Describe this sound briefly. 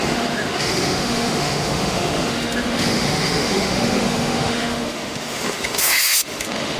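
Milling machine drilling aluminium blocks under flood coolant.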